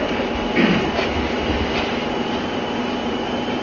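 Steady hiss and electrical hum from a meeting room's microphone and sound system, with a few low bumps and a brief faint murmur about a second in.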